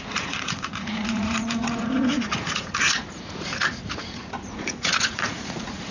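Soft clicks, taps and scrapes of a calabash pipe being handled and smoked at a wooden table. A faint low hum runs for about a second and a half from about half a second in, and a sharper click a little past the middle is the loudest sound.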